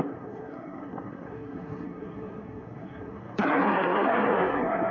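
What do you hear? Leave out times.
AH-64 Apache attack helicopter firing rockets and its 30 mm chain gun.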